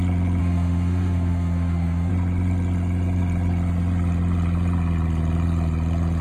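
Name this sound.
car exhaust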